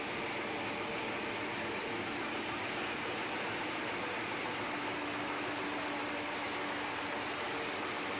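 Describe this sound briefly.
Puff snack extruder machine running steadily.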